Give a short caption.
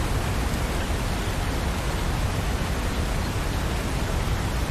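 Steady rain: an even, unbroken hiss with most of its weight in the low end, no separate drops and no thunder.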